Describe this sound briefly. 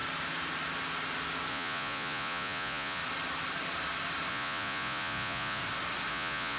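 Large band sawmill running steadily while its carriage feeds a monkeypod (rain tree) log through the band blade, a constant mechanical hiss and hum.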